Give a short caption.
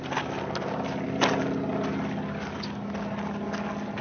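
A steady, low engine drone from a distant motor. A couple of sharp knocks stand out.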